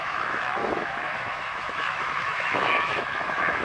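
Motocross motorcycle engines running during a race, a steady buzzing drone.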